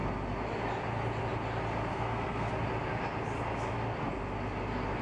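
Glass-bottom tour boat's engine running with a steady low drone, heard from inside the boat.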